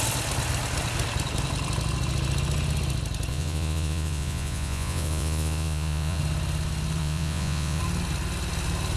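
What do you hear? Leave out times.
Harley-Davidson XR1200's air-cooled V-twin engine running on the road in traffic, its pitch rising and falling with the throttle.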